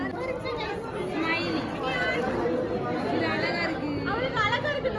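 Chatter: several people talking at once, voices overlapping, in a room.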